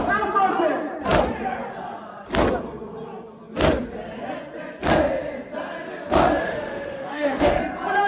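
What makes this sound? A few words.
chest beating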